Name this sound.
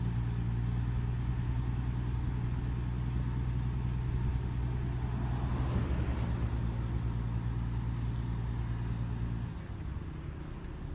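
dump truck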